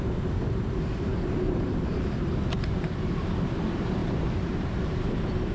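Steady wind rumble buffeting a GoPro Hero 9's microphone while riding a bicycle at speed, mixed with road and tyre noise.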